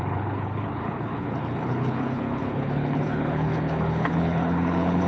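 Motorcycle engine pulling away from a standstill and accelerating, heard from the bike itself, its pitch climbing slowly and its sound growing a little louder from about one and a half seconds in.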